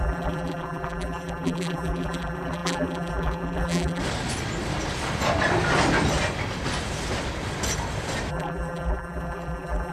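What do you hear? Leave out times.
Freight train of hopper cars rolling past, a steady rumble with the wheels clicking over the rail joints.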